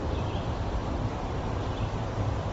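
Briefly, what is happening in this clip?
Outdoor woodland ambience: a steady low rumble.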